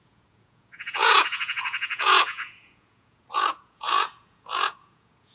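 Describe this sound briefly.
Eurasian jays calling: a string of short, harsh screeches in twos and threes.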